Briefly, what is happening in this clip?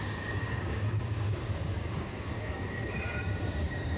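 CAF Urbos tram passing close by: a low rumble from its running gear.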